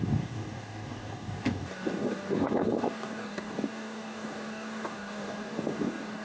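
Lexus SC430's power-retractable hardtop opening: a steady whine of the roof mechanism's pump starts about one and a half seconds in and holds, with a few clunks and clicks from the mechanism near the start.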